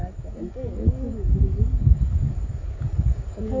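Steady, high-pitched chirring of insects over a low rumble, with faint voices in the first half and a person starting to speak near the end.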